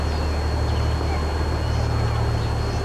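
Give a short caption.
Outdoor ambience: a steady low rumble with a thin, steady high whine over it and faint bird chirps.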